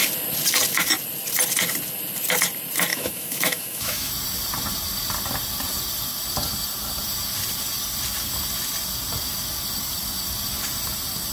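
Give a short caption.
Vegetables being handled on a wooden cutting board: three clusters of sharp clicks and knocks over a steady faint hiss.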